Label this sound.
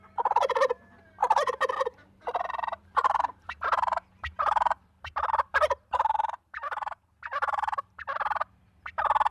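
turkey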